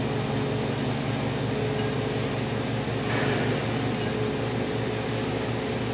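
Toshiba TMD-13 CNC vertical boring mill running with its table spinning: a steady mechanical hum with a constant whine under it, and a brief airy hiss about three seconds in.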